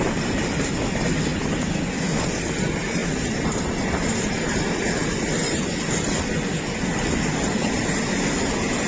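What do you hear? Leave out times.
Diesel freight train approaching, its engine a steady low drone.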